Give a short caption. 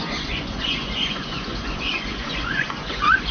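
Wild birds at a feeder calling with many short chirps and rising whistles, scattered and irregular. A few sharp knocks come through.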